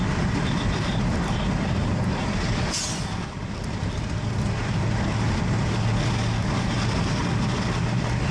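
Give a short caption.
Car engine running under way, heard from inside the cabin together with road noise.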